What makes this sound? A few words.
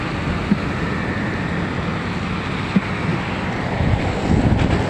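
vehicle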